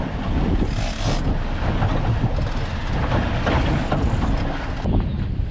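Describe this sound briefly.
Strong wind buffeting the microphone on a small boat at sea, over the steady low rumble of the boat under way in choppy water.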